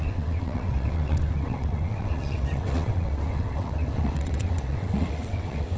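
Hanshin 8000 series electric train running at speed, heard from the front of the train: a steady low rumble of wheels on rails and running gear. A few faint high clicks come through, the clearest about four seconds in.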